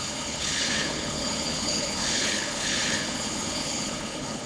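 Loud, steady industrial machine noise from workshop bench machines running, with a repeating swell in its higher hiss about every second and a half. It cuts off abruptly near the end.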